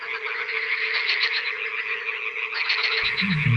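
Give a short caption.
Night chorus of pond frogs croaking continuously.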